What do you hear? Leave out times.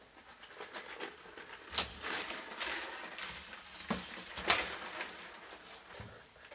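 Handling noise: plastic keycaps clattering in a plastic tub of liquid peroxide as a gloved hand works them, with scattered clicks and knocks.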